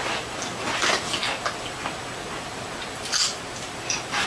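Crisp crackles of Lay's potato chips being crunched, along with the crinkle of the chip bag being handled; a few short, sharp crackles, the loudest about three and a half seconds in.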